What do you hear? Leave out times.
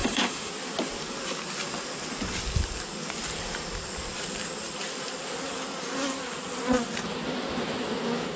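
Honeybees buzzing steadily around an opened hive as the frames are worked loose.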